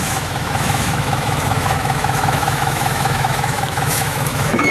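Modified Kubota DC70 rice combine harvester running at close range: an even, pulsing engine note with a steady higher whine over it, and a brief clank near the end.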